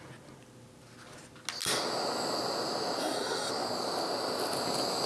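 Handheld butane kitchen torch lit with a sharp click of its igniter about two seconds in, after a near-silent pause. The flame catches at once and then runs with a steady high hiss as it melts and browns the sugar topping of a crème brûlée.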